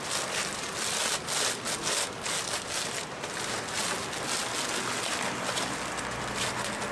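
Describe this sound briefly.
Thin plastic bag crinkling and rustling as a slab of puffed rice cake is pushed into it and the bag is twisted shut.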